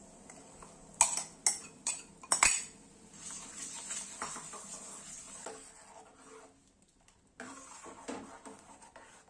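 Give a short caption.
A metal fork mashing bananas in a ceramic bowl, clinking sharply and irregularly against the bowl. Later, a spoon stirs a watery mashed-banana mixture in a steel pan, with a steady scraping, sloshing sound.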